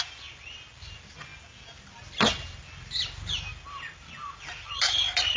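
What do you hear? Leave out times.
Small liquor bottles being set down one by one on a table, making sharp knocks and clinks at irregular intervals. Birds chirp faintly in the background.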